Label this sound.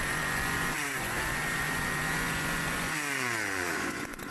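brush cutter engine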